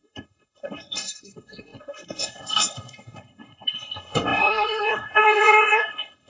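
A car horn sounds twice, two steady honks of about a second each, after a stretch of scattered clattering and knocks.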